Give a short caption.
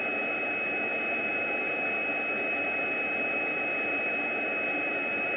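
Steady hiss with a constant high-pitched whine, with no distinct taps or clicks standing out.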